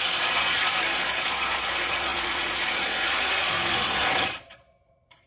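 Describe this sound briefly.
Cordless electric ratchet running bolts down on an exhaust pipe hanger.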